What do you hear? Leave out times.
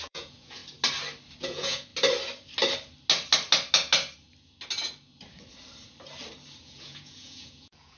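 Pots, dishes and metal cutlery clinking and clattering in irregular knocks.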